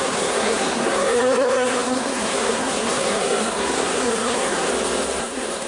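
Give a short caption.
A colony of honeybees buzzing at the entrance hole of their nest in a wooden wine barrel: a steady, dense hum of many wings at several overlapping pitches, briefly louder a couple of times.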